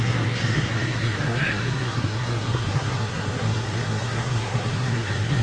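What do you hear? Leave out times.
Steady rush of airflow around the canopy and airframe of a Pilatus B4 all-metal glider in flight.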